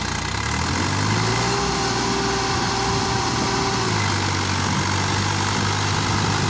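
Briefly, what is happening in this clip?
Swaraj 855 FE tractor's diesel engine revving hard under load as it tries to haul a loaded trailer out of a waterlogged field where it is stuck.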